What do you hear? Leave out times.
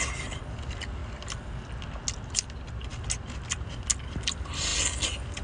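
Eating a cooked octopus tentacle.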